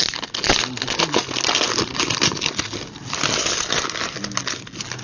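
Foil trading card pack wrappers crinkling and tearing as the packs are handled and opened by hand: a run of quick crackles, the loudest a sharp one a little under a second in.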